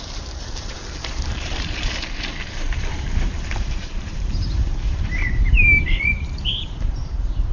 flintsbach, evening bird - flintsbach, evening bird, bicycle passing
recorded june 6, 2008. - project: "hasenbrot - a private sound diary"